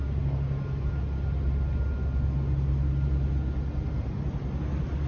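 Steady low engine drone of a sightseeing boat under way, with an even rushing hiss over it.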